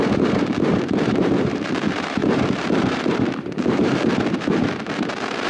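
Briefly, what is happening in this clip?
A 100-shot 30 mm fireworks cakebox assortment firing shot after shot in quick succession: a dense run of launch thumps and shell bursts.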